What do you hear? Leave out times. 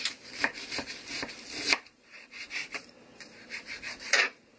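Kitchen knife slicing through raw chicken breast on a cutting board: the blade rubbing and scraping through the meat, with irregular sharp taps as it meets the board.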